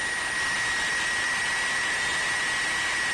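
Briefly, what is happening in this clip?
DUMORE toolpost grinder running at full speed with a loud, steady high whine over a rushing hiss while its small wheel is dressed with a diamond nib.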